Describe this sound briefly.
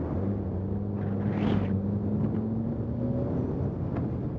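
1992 Porsche 968's 3.0-litre four-cylinder engine being driven hard through an autocross course.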